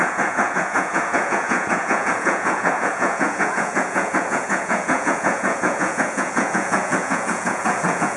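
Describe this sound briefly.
GWR 4200-class 2-8-0 heavy freight tank engine 4247 approaching under steam, its exhaust chuffing in a fast, even rhythm of beats.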